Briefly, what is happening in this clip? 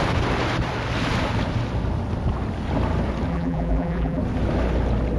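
Wind and water noise.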